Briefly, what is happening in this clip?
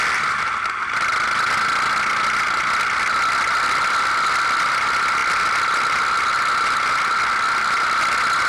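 Quad bike engine idling quietly.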